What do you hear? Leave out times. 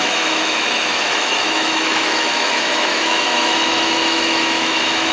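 Robot vacuum cleaner running as it moves across a hard parquet floor.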